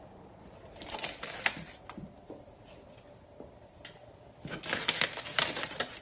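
Crumpled aluminium foil crinkling and crackling as hands pick ham pieces off it, with a few scattered clicks at first and a quick run of crackles over the last few seconds.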